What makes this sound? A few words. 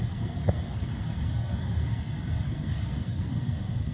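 cricket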